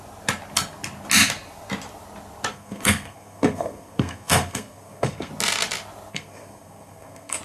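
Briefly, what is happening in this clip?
Plastic K'nex pieces clicking and clacking as connectors are snapped onto a rod and set down on a wooden tabletop, in sharp separate clicks at irregular intervals.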